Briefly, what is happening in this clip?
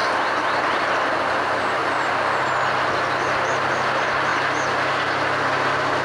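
Steady rumble of a distant train running.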